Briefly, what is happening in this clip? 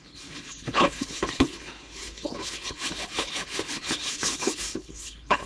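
Metal scouring pad scrubbed back and forth in quick strokes on a soot-blackened aluminium pot, a rasping scrape with a couple of short breaks, scouring off burnt-on black grime.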